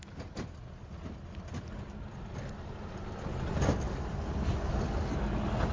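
Pickup truck driving on a rough dirt road, heard from its open cargo bed: a steady low rumble of the moving truck, mixed with wind on the microphone, getting louder about three and a half seconds in.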